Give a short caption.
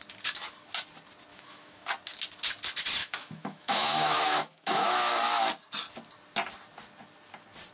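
Cordless drill/driver running in bursts.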